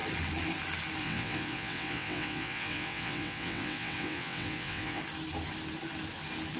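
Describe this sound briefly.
Chopped onions sizzling steadily in hot oil in a pan while a wooden spatula stirs them, with a few light taps and scrapes of the spatula on the pan.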